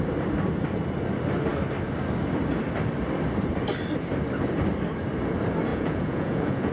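R42 subway train running along elevated track, heard from its front window: steady rumble of wheels and motors, with a few sharper clicks as the wheels cross rail joints.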